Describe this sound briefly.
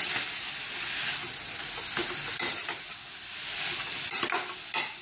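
Chopped fresh fenugreek leaves sizzling in hot oil in a stainless steel kadhai while a steel spoon stirs them, clicking and scraping against the pan many times.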